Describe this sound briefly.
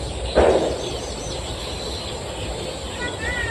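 Birds chirping in short, scattered calls over a steady outdoor background.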